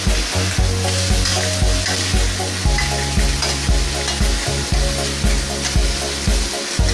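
Chicken pieces sizzling in sesame oil in a wok, stirred and turned with a metal spatula that scrapes and clinks on the pan. A low, regular thump about twice a second runs underneath.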